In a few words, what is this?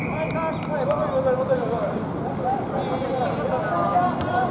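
referee whistle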